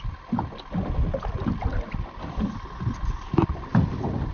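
Small waves lapping and slapping against the hull of a drifting fishing boat, in irregular low knocks, with a few sharper knocks near the end and a faint steady tone underneath.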